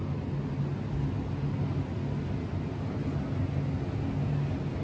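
Melting furnace burner in a bell foundry running with a steady low drone.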